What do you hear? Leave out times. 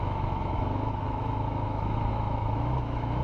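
Enduro motorcycle engine running under way on a dirt trail.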